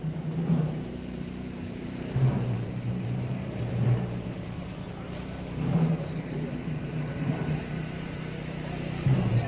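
Sousaphones and other low brass of a procession band playing held bass notes, the notes changing pitch and swelling every second or two, over a murmuring crowd.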